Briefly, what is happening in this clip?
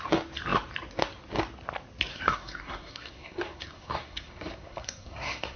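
Close-up crunchy biting and chewing of a hard yellow slab dipped in sesame seeds: many irregular sharp crunches all through, with louder bites now and then.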